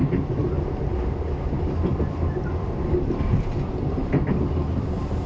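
Irish Rail passenger train running at speed on the line, a steady loud rumble with a few sharp clicks from the wheels.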